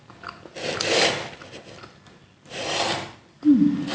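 A person breathing noisily out through the nose while eating: three breathy puffs, the last starting with a short low hum.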